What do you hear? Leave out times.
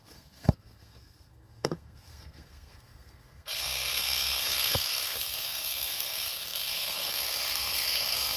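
A few light clicks and knocks of tools on metal.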